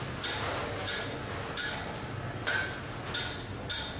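Hammer blows on metal: about five sharp strikes at uneven intervals, each leaving a short metallic ring.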